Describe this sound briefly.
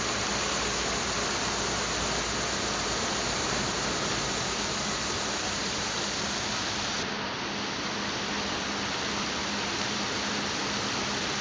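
Steady rushing and splashing of water from a fountain's jets falling onto a bronze sculpture and into its basin.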